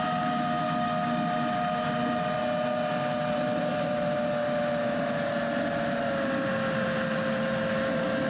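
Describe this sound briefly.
FPV multirotor drone's motors and propellers whining steadily, heard from the onboard camera as several close tones over a low buzz.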